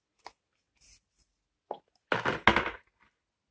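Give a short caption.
Water splashing and sloshing in a plastic bucket as a Cressi SL 55 speargun barrel is moved about in it, with scattered small clicks and knocks.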